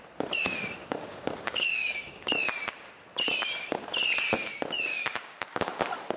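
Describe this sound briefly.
Consumer fireworks firing shot after shot.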